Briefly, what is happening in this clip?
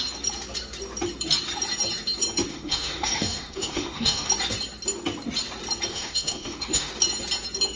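A home gym cable machine working through lat pulldown repetitions.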